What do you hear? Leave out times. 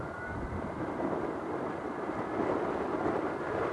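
Ilyushin Il-76 four-engine jet freighter landing, its turbofans giving a steady, noisy rumble.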